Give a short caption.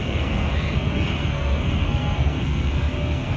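Inside a JR 211 series electric train running along the line: a steady rumble of wheels and running gear, with faint steady whining tones above it.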